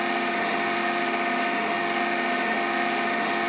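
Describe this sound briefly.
Military 2 kW diesel generator set running steadily at constant speed.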